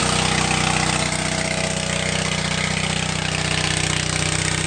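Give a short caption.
Old flathead Honda 2.2 hp single-cylinder engine running at a steady speed, belt-driving a marine 24-volt alternator under light load.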